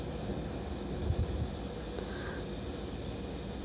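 A cricket trilling steadily: a high, rapidly pulsing tone that carries on without a break.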